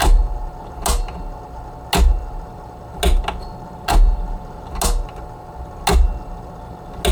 Sound effects > Other mechanisms, engines, machines
COMAv-Blue Snowball Microphone, CU Projector, Film, 8mm, Super 8, Switch, Toggle, Forward, Reverse Nicholas Judy TDC
Bell and Howell 8mm-Super 8 film projector forward-reverse switch toggling.
Blue-brand, Blue-Snowball, foley, forward, reverse